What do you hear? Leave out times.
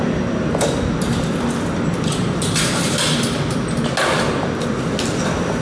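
TTC Flexity Outlook streetcar standing at the platform, a steady hum running under scattered clicks and knocks.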